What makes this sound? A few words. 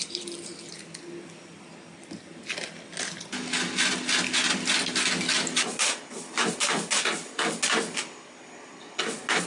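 spoon and bowl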